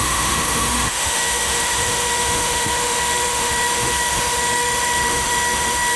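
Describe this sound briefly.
Electric motorcycle with its rear hub-motor wheel spinning freely on a stand, giving out a loud, steady, jet-engine-like whine with several held tones.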